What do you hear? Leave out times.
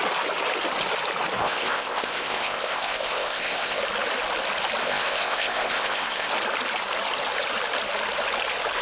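Shallow stream running over rocks: a steady rush and trickle of water.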